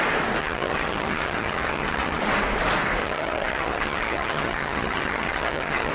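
Concert audience applauding, the clapping falling into an even rhythm of about three claps a second.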